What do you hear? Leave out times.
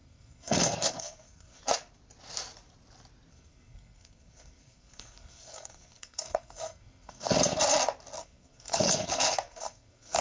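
Stihl S10 two-stroke chainsaw being pull-started over and over with its recoil starter rope, each pull a short whirring rasp of the engine cranking over.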